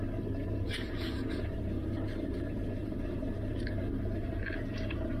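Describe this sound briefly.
Steady low hum of a ferry's machinery and air conditioning inside a cabin.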